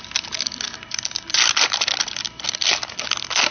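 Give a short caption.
Foil wrapper of a 1993 Upper Deck baseball card pack being torn open and crinkled as the stack of cards is pulled out.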